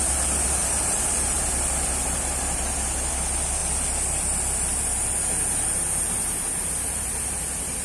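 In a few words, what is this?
diesel locomotive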